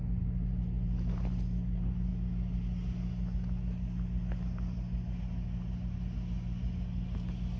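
Steady low engine hum with a constant pitch, over a low rumble.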